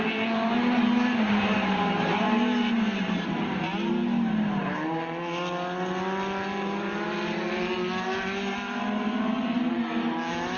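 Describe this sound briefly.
A pack of small four-cylinder touring racing cars, mostly VW Gols, running past at race pace. Several engines rev up through the gears at once, each pitch climbing and dropping back at every shift, overlapping.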